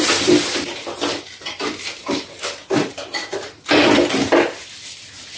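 Handling noises from working on the wiring of a split air conditioner's indoor unit: scattered rustling and light clicks as the wires are wrapped to keep water off them. One sharp knock comes just before four seconds in, followed by two smaller ones.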